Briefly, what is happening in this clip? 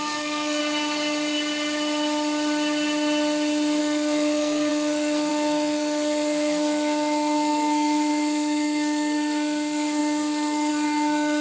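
CNC router spindle driving a long router bit through a thick solid wood board, a loud steady whine on one pitch with overtones, over a hiss of cutting.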